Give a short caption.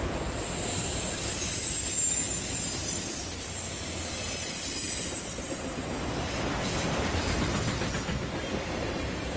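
Freight train of enclosed autorack cars rolling past: a steady rumble of wheels on rail with clacking, and high-pitched wheel squeal that comes and goes.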